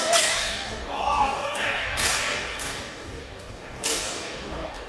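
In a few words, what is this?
sword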